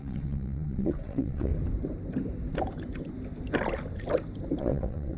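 Water lapping against a plastic fishing kayak's hull, with wind on the microphone as a steady low rumble. A few short, sharp sounds stand out, the loudest about four seconds in.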